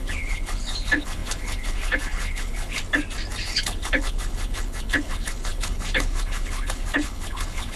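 Retrol model steam beam engine warming up as it starts to run on steam. It ticks with a sharper click about once a second and fainter clicks in between, with a hiss of steam. Steam is condensing in the cold cylinder, so it runs with hot water and steam spattering from the exhaust.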